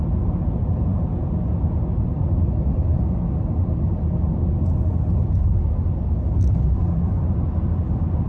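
Steady low road and tyre rumble of a car cruising at highway speed, heard inside the cabin. Faint clicks come about four and a half seconds in and again near seven.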